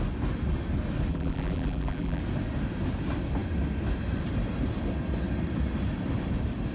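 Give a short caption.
A freight train of tank cars rolling past: a steady rumble of steel wheels on the rails, with the repeated clickety-clack of wheels crossing the rail joints.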